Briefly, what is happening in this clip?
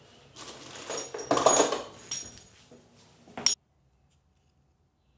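Chrome-plated plumbing fittings and a braided stainless-steel hose clinking and rattling as they are handled and screwed together by hand.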